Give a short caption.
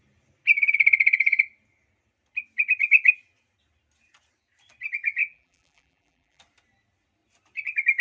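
Yellow-vented bulbul (cucak trucuk) giving four bursts of rapid chattering notes.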